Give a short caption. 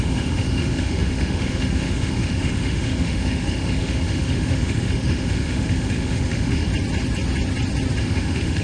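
5.7 L HEMI V8 idling steadily with a fast, even ticking, the engine tick being chased.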